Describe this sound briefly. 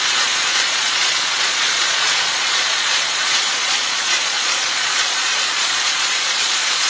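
A banana cableway train of plastic-bagged banana bunches running along an overhead cable.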